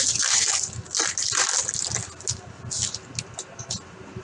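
Foil wrapper of an SP Authentic hockey card pack being torn open and crinkled in the hands, a dense crackle for about two seconds. Softer rustles and small clicks follow as the cards are handled.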